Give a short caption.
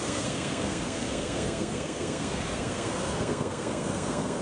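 Ocean surf breaking and washing up the beach, steady throughout, with wind buffeting the microphone.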